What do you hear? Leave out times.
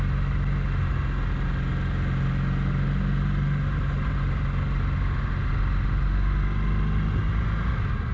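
A vehicle engine running steadily under way, with an even low hum and no change in pace.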